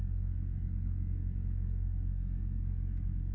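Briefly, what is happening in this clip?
Semi-truck diesel engine idling, a steady low drone heard inside the cab.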